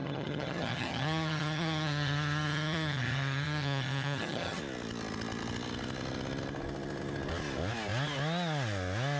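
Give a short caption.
Small chainsaw running steadily.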